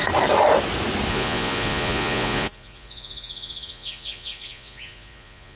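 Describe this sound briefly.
Strawberry jam simmering in a metal pot over a wood fire, a steady hiss.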